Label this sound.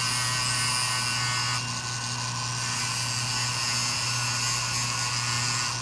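rotary tool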